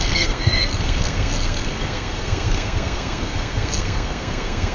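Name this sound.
bird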